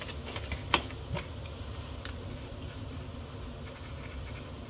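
Paper handling: a banknote rustling into a binder envelope with a few light clicks, the sharpest about half a second in, then a pen writing faintly on a paper card.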